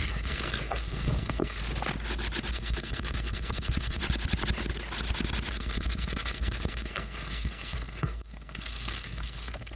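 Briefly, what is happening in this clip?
A small brass wire brush scrubbing and scraping along the metal rails of an aluminium lathe bed, broken by many sharp clicks and taps as the tool and parts knock against the metal.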